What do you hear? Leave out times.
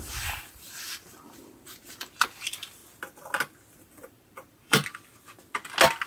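Double-barrelled break-action shotgun being handled and loaded: faint rustling and small clicks.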